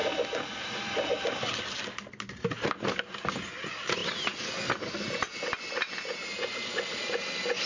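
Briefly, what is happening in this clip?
Power drill turning a 3D-printed compost shredder's plastic cutter rollers as food scraps go through.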